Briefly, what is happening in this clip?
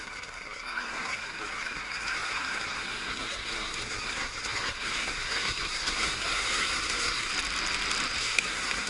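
Jet ski engine running at speed, its pitch rising and falling over the chop, with a loud rush of wind and water spray.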